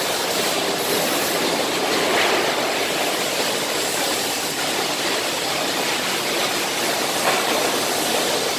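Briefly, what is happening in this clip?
Steady mechanical din of a wood-processing factory floor, with a high-speed wood cutting machine and its conveyor line running, plus a few short knocks and clatters, one with a brief metallic ring.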